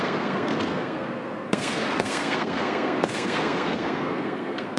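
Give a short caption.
Aerial fireworks display.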